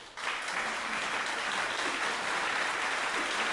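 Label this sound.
audience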